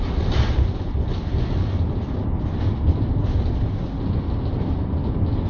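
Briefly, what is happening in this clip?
Steady engine and road noise inside the cab of a Citroën Relay van on the move, a low rumble that holds throughout.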